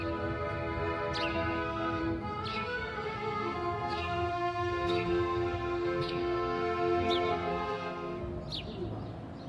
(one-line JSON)
{"title": "Reuterstrasse: Balcony Recordings of Public Actions - Midday Busker", "date": "2020-04-05 13:19:00", "description": "I heard a busker on the street, five floors down from my balcony, playing the accordion.\nOnly when he changed to the other side of the street, I could also see him.\nHe would usually play for people sitting in front of cafés and restaurants. The same tune every day, as soon as it gets warm. But now... in the empty street of Corona pandemic times, he wandered around, until someone in the house on the opposite side, from his balcony, threw some money inside a bag down to the street for him to take. Then he continued his walk.\nRecorded on Sony PCM D100", "latitude": "52.49", "longitude": "13.43", "altitude": "43", "timezone": "Europe/Berlin"}